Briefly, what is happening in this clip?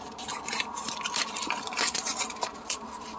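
Clear plastic packaging of gold magnetic jewelry clasps being handled and opened.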